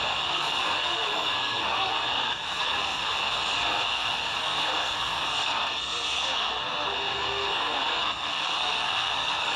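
Steady shortwave static and hiss from a Tecsun R9012 portable receiver's speaker on the 80-meter amateur band, with a weak, hard-to-follow AM voice from a ham operator under the noise.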